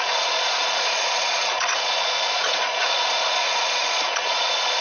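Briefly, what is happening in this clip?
Home-built CNC milling machine's spindle running a small end mill through steel, a steady machining noise with a high-pitched whine.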